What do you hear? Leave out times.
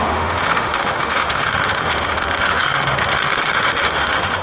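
Road traffic.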